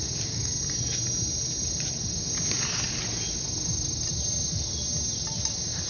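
Steady, high-pitched chirring of insects, with a few faint clicks.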